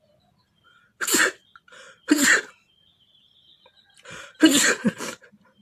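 A man sneezing three times into his hand, the second about a second after the first and the third about two seconds later.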